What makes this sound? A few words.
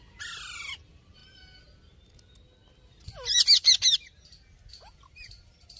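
parakeet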